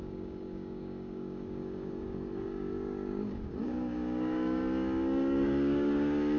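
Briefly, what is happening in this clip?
V4 engine of a straight-piped 1999 Honda VFR800 under way, with a steady exhaust note.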